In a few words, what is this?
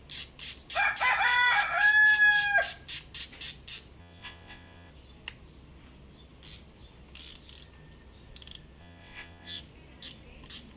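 rooster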